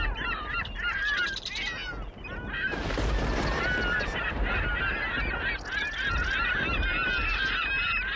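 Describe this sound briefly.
A flock of birds calling, many short calls overlapping at once, over a low rumble.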